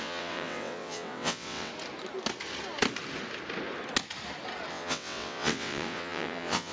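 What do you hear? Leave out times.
Shotguns firing repeatedly at a hanging rag-doll effigy: dozens of sharp blasts at irregular intervals, sometimes two or three in quick succession, over the steady chatter of a large crowd.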